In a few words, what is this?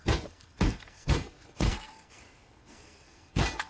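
knocks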